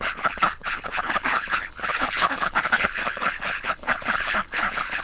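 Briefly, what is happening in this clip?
A flock of mallards and domestic ducks quacking continuously at close quarters, many calls overlapping.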